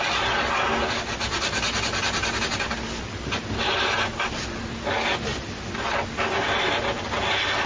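Felt-tip marker drawing on paper: faint scratchy strokes in short spells of up to about a second, with brief pauses between them.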